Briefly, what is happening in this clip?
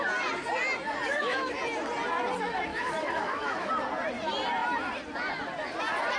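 Many children's voices talking at once: a steady, overlapping, high-pitched chatter in which no single voice stands out.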